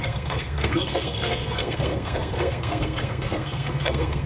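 A cow being milked by hand: squirts of milk hitting the pail, two or three a second, over a steady low hum.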